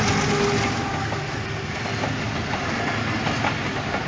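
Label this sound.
train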